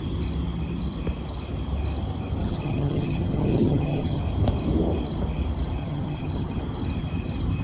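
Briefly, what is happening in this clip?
Crickets chirping in a steady, even pulse, faint, over a low rumble.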